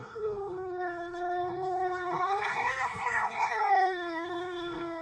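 A domestic cat giving one long, drawn-out yowl that rises in pitch around the middle and falls again, then cuts off suddenly at the end.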